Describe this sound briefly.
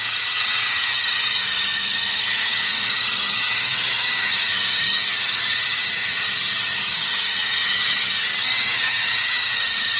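Small indoor RC helicopter's electric motor and rotor running continuously with a high-pitched whine whose pitch wavers slightly as it flies.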